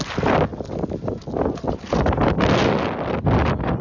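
Loud, irregular rubbing and knocking on the camera microphone as it is handled and brushed against fabric and a hand, mixed with wind buffeting.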